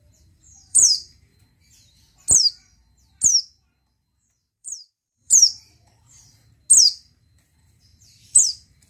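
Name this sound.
white-eye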